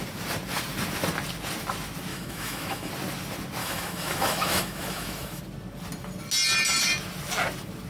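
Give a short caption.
Fabric rustling and small knocks as the textile cover of a pram canopy is pulled off its metal frame ribs.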